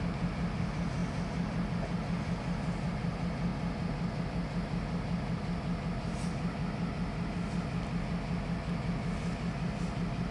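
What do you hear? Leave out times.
BNSF GP38-2 diesel-electric locomotive's EMD two-stroke engine running with a low, pulsing rumble as the locomotive approaches slowly.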